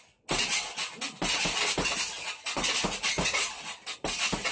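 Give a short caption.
Rapid flurries of gloved punches landing on a hanging heavy bag, with the bag's metal hanging hardware on its stand clattering and jingling. The flurries are nearly continuous, with brief pauses between combinations.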